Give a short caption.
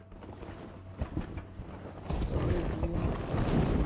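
Cardboard parcel box being handled and torn open close to the microphone: irregular crackling, scraping and rustling of cardboard with small knocks.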